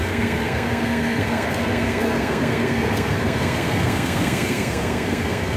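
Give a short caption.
Freight train cars rolling past close by: the steady rumble and clatter of steel wheels on the rails, with a faint steady tone running underneath.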